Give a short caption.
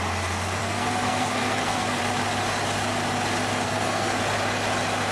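Heavy earthmoving machine's diesel engine running steadily.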